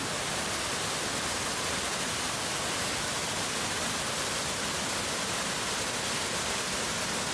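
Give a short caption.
Large waterfall pouring heavily over a rock ledge.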